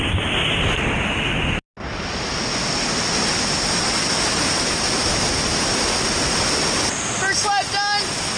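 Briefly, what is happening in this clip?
Whitewater rapids rushing around a kayak, picked up close on a camera riding with the kayaker, with paddle splashes through the steady roar of the water.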